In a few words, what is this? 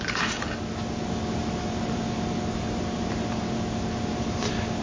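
room tone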